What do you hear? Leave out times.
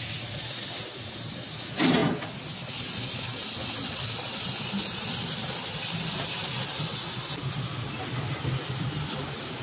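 Oxy-fuel cutting torch hissing steadily as it cuts through steel plate.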